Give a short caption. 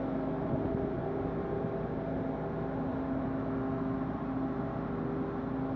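Walk-in freezer's refrigeration fans running: a steady whirring hum with several fixed tones under it.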